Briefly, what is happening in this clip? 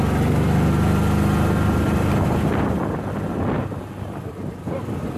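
City bus engine heard from inside the cabin, its pitch rising and falling several times as the bus gathers speed through traffic, with voices chattering in the background.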